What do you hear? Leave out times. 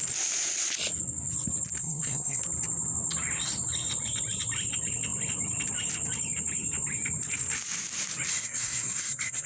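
A cricket's steady, high-pitched trill, unbroken, over a low hum, with two brief bursts of rustling noise.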